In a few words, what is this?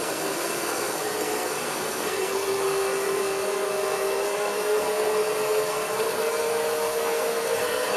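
boring machine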